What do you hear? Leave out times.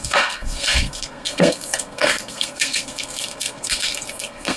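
A stack of trading cards being handled and squared up by hand on a table mat: an irregular run of light clicks and taps.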